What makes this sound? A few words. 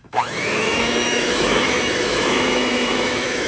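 hand mixer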